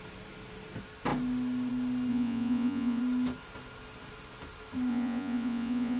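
Flashforge Adventurer 5M Pro 3D printer's stepper motors making two moves, each a steady hum at one pitch lasting about two seconds and starting with a click, as the printer gets ready for its first test print.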